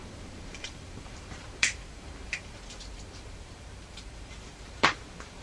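Sharp metallic ticks from the metal kettle and aluminium alcohol stove as they heat over the flame. Two loud ticks come about one and a half and four and a half seconds in, with fainter ones scattered between.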